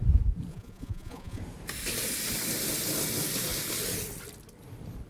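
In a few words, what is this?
water tap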